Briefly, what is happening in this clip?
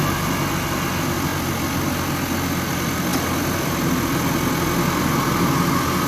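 2020 Chevrolet Equinox's 1.5-litre turbocharged four-cylinder starting up.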